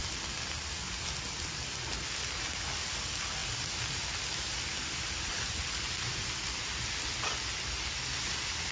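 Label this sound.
food sizzling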